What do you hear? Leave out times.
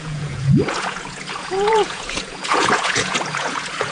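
Water splashing and trickling.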